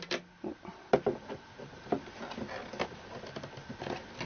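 Hard plastic parts of a Bluey Family Home toy playset knocking and clicking as a panel is worked onto the house. A sharp click right at the start, then a few scattered light knocks.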